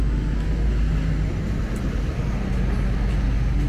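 Steady low rumble of outdoor street noise, with no distinct events standing out.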